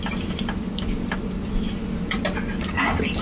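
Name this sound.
spoon stirring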